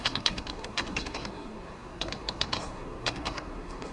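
Computer keyboard typing in quick runs of keystrokes with short pauses between. The keys are typing and then deleting mistyped letters.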